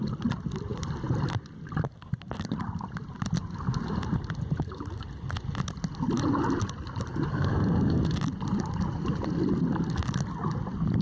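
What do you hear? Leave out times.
Underwater sound through a camera housing: muffled swirling and gurgling of water with many small clicks and knocks.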